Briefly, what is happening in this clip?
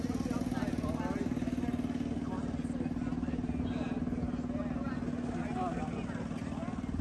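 A scooter engine idling steadily, with the chatter of a crowd of people talking around it.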